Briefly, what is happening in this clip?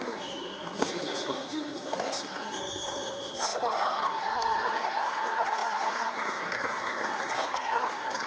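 Busy table tennis hall: a steady babble of many voices, with sharp clicks of celluloid balls struck by paddles and bouncing on tables from several matches at once.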